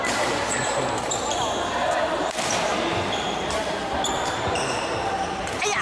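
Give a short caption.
Badminton play: sharp racket-on-shuttlecock hits and the patter and squeak of shoes on the court floor, over steady chatter and hits from neighbouring courts, echoing in a large hall.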